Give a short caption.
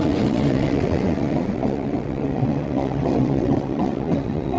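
WAP-4 electric locomotive-hauled passenger train arriving and its coaches rolling past with wheel and rail clatter.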